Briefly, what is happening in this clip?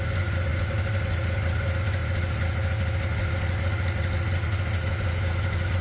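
Polaris XLT three-cylinder two-stroke snowmobile engine idling steadily while warm, its three carburetors being synchronized.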